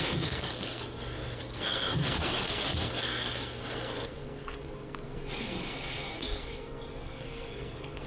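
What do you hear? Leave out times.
A person breathing hard through the nose.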